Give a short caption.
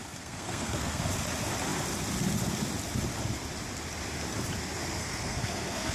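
River ice going out at spring breakup: broken floes and slush grinding and crunching as the moving ice pushes up the bank.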